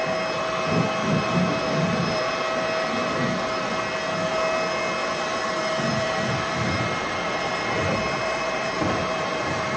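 Bagless upright vacuum cleaner running steadily over carpet: a motor whine over a rushing hiss, with uneven low swells as it is pushed back and forth. Near the end the sound turns brighter and hissier.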